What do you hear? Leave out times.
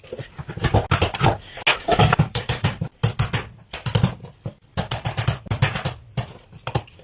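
Hammer striking a chisel again and again, chopping a mortise into wood, in irregular sharp knocks.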